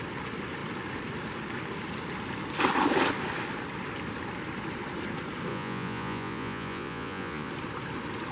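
A cast net thrown into the water lands with one splash about two and a half seconds in, lasting about half a second. Behind it runs a steady rush of flowing water and a steady high drone.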